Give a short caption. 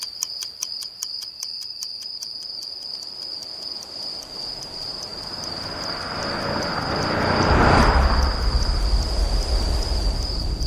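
Night-time ambience.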